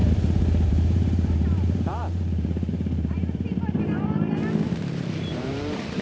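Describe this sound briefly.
Quad bike (ATV) engines revving on a desert slope, heard through heavy wind noise on the microphone.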